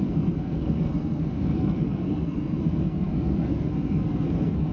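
Steady low rumble inside the cabin of a Boeing 737-700 taxiing, its CFM56 engines at low taxi power.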